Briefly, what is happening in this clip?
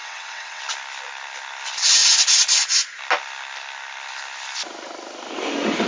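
Aerosol spray can hissing in several short spurts onto a freshly glued pine mitre joint, the activator for the glue, with a knock just after as the can is set down.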